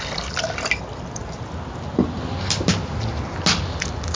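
Water trickling and dripping from a cup into a small pot of dried chiles, then four sharp clicks and crackles over the next two seconds as dried guajillo chiles are broken open by hand, the last one the loudest.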